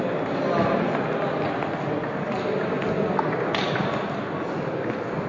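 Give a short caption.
Table tennis rally: the celluloid ball ticking sharply off the bats and the table at irregular intervals, with voices murmuring in the background.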